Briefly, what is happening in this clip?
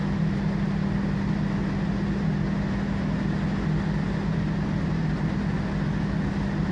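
Marine diesel engines running steadily: a constant low drone with a fainter higher whine, starting abruptly a moment in and not changing afterwards.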